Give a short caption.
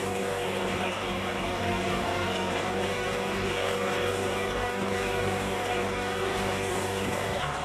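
Diesel tractor engines running steadily, the sound changing abruptly at several cuts between machines.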